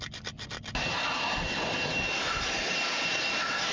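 Sandpaper scraping quickly back and forth over distributor points, about ten strokes a second. About a second in, a steady hiss of brake cleaner spraying takes over, with a thin whistle over it.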